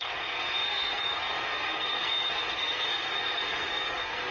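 Jet engines of a three-engine cargo airliner running as it taxis: a steady roar with a thin high whine over it. A lower, slightly rising tone joins near the end.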